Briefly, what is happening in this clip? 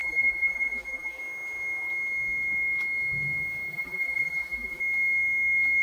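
A steady high-pitched tone sounds throughout.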